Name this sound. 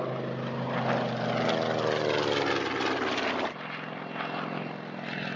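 propeller aircraft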